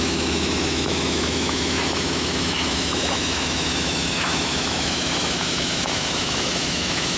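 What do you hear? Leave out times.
Homemade backyard snow gun hissing steadily as it sprays compressed air and high-pressure water through its nucleator and fan nozzles, making snow.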